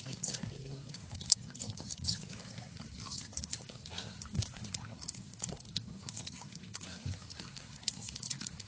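Water trickling and dripping while a wet fishing net is handled on a boat deck, over a steady low rumble, with scattered clicks and a few sharp knocks.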